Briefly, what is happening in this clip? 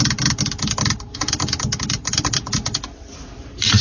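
Rapid fingernail tapping on a car's interior surfaces, clicking like typing with a few short pauses: the plastic overhead console, a plastic drink cup in the cupholder, and the leather centre armrest.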